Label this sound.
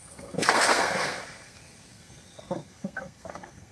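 cast net splash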